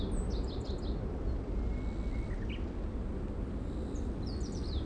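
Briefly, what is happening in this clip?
Low, steady rumble of a departing Boeing 737-500's CFM56 jet engines, easing slightly as the aircraft climbs away.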